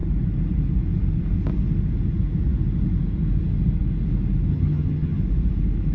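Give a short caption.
Steady low rumble of a Boeing 737's engines and rushing air, heard from inside the passenger cabin on final approach.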